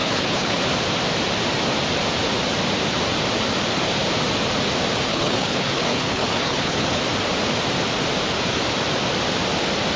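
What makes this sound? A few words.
waterfall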